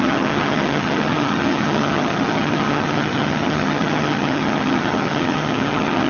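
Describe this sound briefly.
Diesel engine of a DGS-440 dynamic track stabilizer running steadily with a deep hum.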